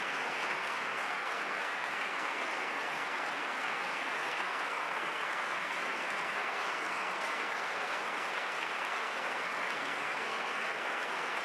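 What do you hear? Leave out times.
Audience applauding steadily, a dense unbroken clapping that holds the same level throughout.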